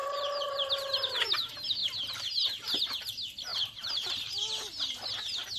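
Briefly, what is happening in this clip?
A flock of native chickens clucking over a fast, steady, high-pitched chirping.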